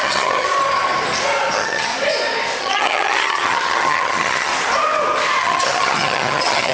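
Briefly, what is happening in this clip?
Live basketball game sound in a gymnasium: a basketball bouncing repeatedly on the hardwood court, under indistinct voices of players and spectators.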